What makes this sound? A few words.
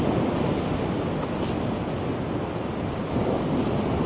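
ocean waves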